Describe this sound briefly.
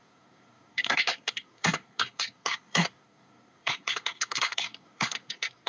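Computer keyboard typing.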